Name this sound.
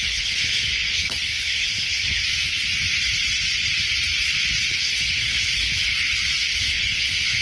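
hiss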